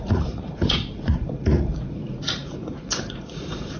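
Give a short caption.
Close-miked chewing and lip smacking of a mouthful of fried pork chop, a string of irregular sharp wet clicks and smacks.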